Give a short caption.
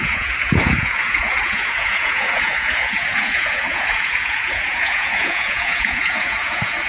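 Floodwater of a swollen creek rushing and rippling as a steady wash of noise.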